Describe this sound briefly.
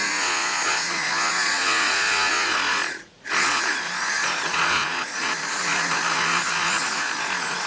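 Ryu corded electric drill boring through plywood with a 22 mm spade bit. The motor whine rises and falls in pitch as the bit bites.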